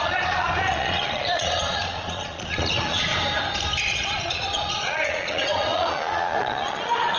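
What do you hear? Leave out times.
A basketball bouncing on a hardwood gym floor amid continual shouting and cheering voices that echo in the large hall.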